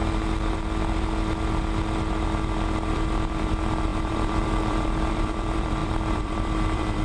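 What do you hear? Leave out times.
Ultralight aircraft's engine and propeller running steadily at low power while taxiing on gravel, heard from a tail-mounted camera.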